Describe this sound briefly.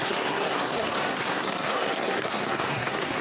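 Steady, fairly heavy rain falling.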